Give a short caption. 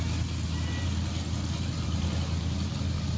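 Truck engine idling steadily, a loud, even low drone.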